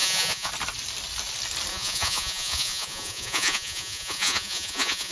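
Green beans and bell peppers sizzling in oil in a nonstick frying pan, the sizzle dropping quieter about half a second in. Near the end come a few short crunching clicks from a pepper mill grinding black pepper over the pan.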